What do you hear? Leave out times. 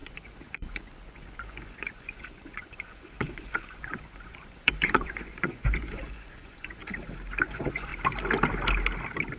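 Kayak moving through a shallow riffle, with water splashing and rushing close against the hull and irregular knocks and splashes.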